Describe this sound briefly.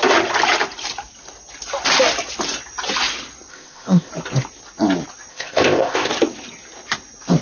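Water splashing several times as a pig pen and its pigs are washed, with short, low pig grunts in between.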